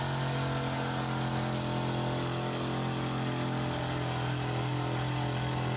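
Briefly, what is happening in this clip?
Loud gas-engine pickup truck at full throttle pulling a weight-transfer sled, its engine held at high revs for most of the pull.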